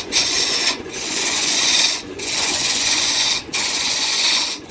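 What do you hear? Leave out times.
Turning tool cutting a large spinning wood blank on a BURT wood lathe: a continuous rasping hiss of shavings tearing away, broken many times by brief gaps as the tool comes off the cut.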